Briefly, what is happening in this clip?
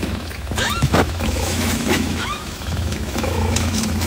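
A domestic cat purring steadily, a low pulsing rumble: a mother cat purring while her kittens nurse. A few faint short high squeaks from the kittens and small clicks come over it.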